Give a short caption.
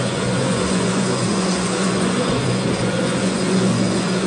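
Dyson DC04 upright vacuum cleaner running steadily while it is pushed back and forth over carpet, picking up grit.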